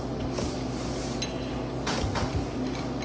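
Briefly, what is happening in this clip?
Scattered light metallic clicks and clinks from the steel rods and fittings of a bearing puller being handled by hand, over a steady low hum.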